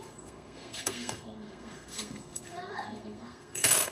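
A single sharp crack near the end as an egg is knocked against the edge of the bowl, with a couple of faint light clicks earlier.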